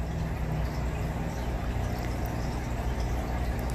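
Steady aquarium water noise with a faint low hum underneath.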